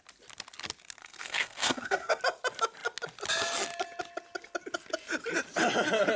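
Two men laughing together in a run of quick, pulsing laughs. A short steady tone lasts about a second near the middle.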